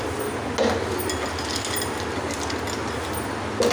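Ice cubes dropped into a stainless steel pot of blended milk coffee: a sharp clink with a brief ring about a second in, then another few clinks near the end.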